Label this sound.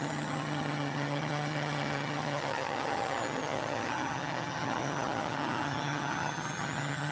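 tank engine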